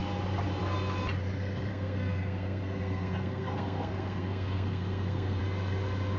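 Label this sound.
hydraulic breaker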